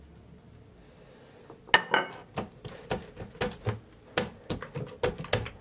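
A porcelain plate is set down with a sharp clink about two seconds in. Then comes a run of soft pats and taps, about three a second, as hands press and stretch oiled dough out on a wooden cutting board.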